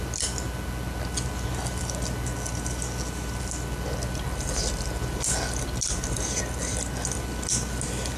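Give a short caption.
Close-up mouth sounds of someone eating fried chicken and rice by hand: chewing and biting, with many short sharp mouth clicks and smacks scattered throughout.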